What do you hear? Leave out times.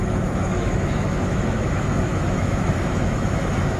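Boat engine running with a steady low rumble and hum.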